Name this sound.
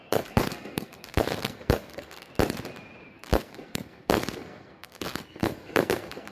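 firework cake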